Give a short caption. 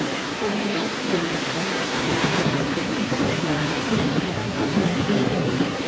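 Strong wind buffeting the microphone in loud, rumbling gusts, mixed with choppy waves washing against a rocky shore.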